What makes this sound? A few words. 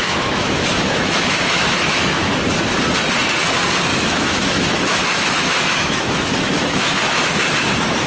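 freight train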